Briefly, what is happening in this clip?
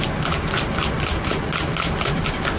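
A deck of oracle cards being shuffled by hand.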